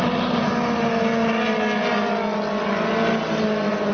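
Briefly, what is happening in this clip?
Thunder Car class stock cars racing on a dirt oval: several engines running at once, their pitch rising and falling as the cars accelerate and lift around the track.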